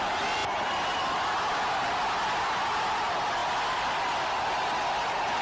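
Stadium crowd at a cricket match, a steady, unbroken din with no individual voices standing out.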